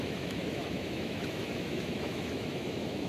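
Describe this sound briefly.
Steady rush of a shallow river flowing over rocks and cobbles.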